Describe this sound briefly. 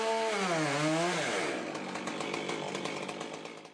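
Small two-stroke top-handle chainsaw running, its pitch repeatedly rising and falling as the throttle is worked, with steadier stretches between.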